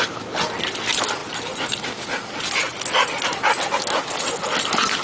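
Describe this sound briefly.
Two dogs play-wrestling, a Rottweiler mix and a grey shaggy dog: irregular scuffling, breathing and short dog noises.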